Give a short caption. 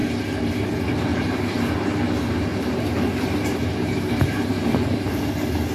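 Beko WTK104121W front-loading washing machine on its rinse: the motor turns the drum with water in it, a steady hum with water noise.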